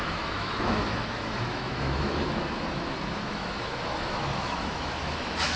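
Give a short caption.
City road traffic with buses and cars running past in a low, steady rumble.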